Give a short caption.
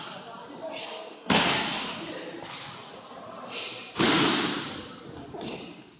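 Punches and kicks landing on a handheld kick shield in an echoing gym.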